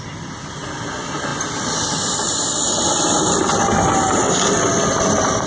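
Battery-electric RC scale model of a C-130 Hercules landing and rolling past on the runway, its four propellers and motors whining. The sound grows louder to a peak about three and a half seconds in, then drops in pitch and fades as the model passes.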